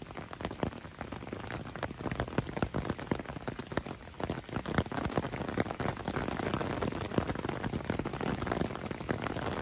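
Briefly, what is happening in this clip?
Thunderstorm rain falling steadily on shallow lake water, a dense patter of countless drops.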